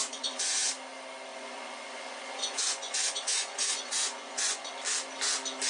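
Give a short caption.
MIG welder tack welding a steel wheel centre into a tractor rim, each tack a short crackling hiss of the arc.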